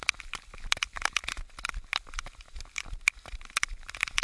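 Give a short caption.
Heavy rain pelting an action camera's housing: a dense, continuous crackle of raindrop hits over a low rumble.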